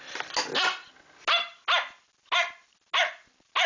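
Staffordshire bull terrier puppy barking: a run of about six short barks, one every half second or so, each dropping in pitch.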